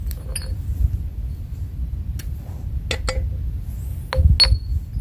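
Light clicks and clinks as the shovel kit's black handle tubes are handled and one is picked up off the stone slab. There are two light clicks a little past two and a half seconds in, then a sharper clink near the end.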